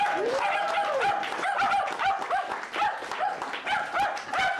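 Dog yipping in a rapid series of short, high yips, about three a second.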